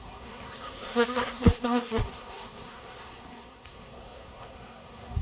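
Honeybees buzzing over an open hive, with one bee flying close past with a louder, wavering buzz about one and a half seconds in. Two short low thumps come during that pass, and a low rumble begins near the end.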